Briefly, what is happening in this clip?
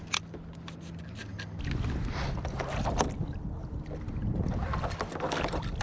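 Wind buffeting the microphone over water lapping against a kayak hull.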